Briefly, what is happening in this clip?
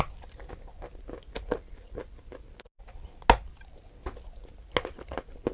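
Close-miked biting and chewing of a crumbly lump of chalk.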